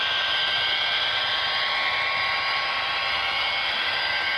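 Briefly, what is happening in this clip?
HO scale model freight train rolling past, a steady rushing of its wheels on the track and its locomotive's motor.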